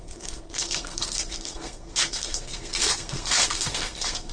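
Foil Topps Chrome trading-card pack wrapper crinkling in the hands and being torn open, in irregular crackling bursts, the loudest about two seconds in and again near three and a half seconds.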